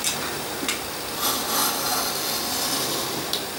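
Craft knife blade drawn through thin patterned paper along a plastic straightedge: a faint scratchy hiss for a second or so in the middle, with a few light clicks around it.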